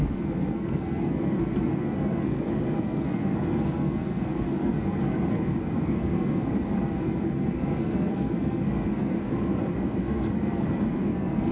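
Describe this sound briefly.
Steady cabin noise of a Boeing 737-800 taxiing, heard from inside the cabin over the wing: the CFM56-7B engines running at idle with a constant low hum of engine and rolling noise and a faint steady high whine.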